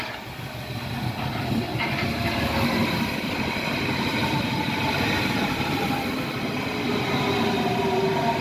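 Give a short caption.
Berlin S-Bahn electric train passing close by: steady rolling and rail noise with several whining motor tones that slide slowly down in pitch.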